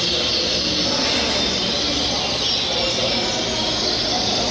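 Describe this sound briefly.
Many caged Yorkshire canaries chirping and singing at once: a dense, unbroken mix of quick high chirps and trills, over a steady low background hum.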